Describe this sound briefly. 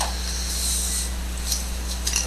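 Hobby knife cutting through a thin Depron foam sheet on a cutting mat.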